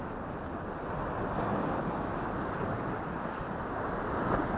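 Sea surf washing over a rocky shoreline: a steady rushing wash, swelling slightly about four and a half seconds in.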